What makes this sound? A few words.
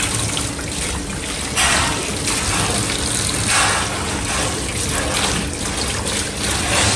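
knife, water tap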